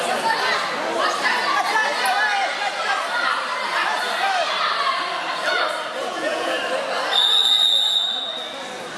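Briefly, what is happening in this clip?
Indistinct chatter of many voices echoing in a large sports hall.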